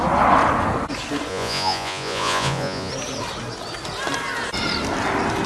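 Small birds chirping, with short high whistles rising and falling at scattered moments. A short rush of noise about half a second in is the loudest sound.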